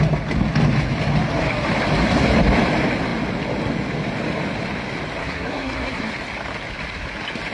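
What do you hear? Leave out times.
Low rumble of a concrete retaining wall and rock slope collapsing onto a road, mixed with steady vehicle road and wind noise.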